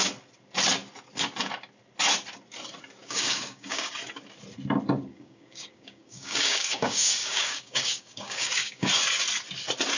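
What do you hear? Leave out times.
Sheet of paper being sliced with a freshly sharpened kitchen knife as a sharpness test.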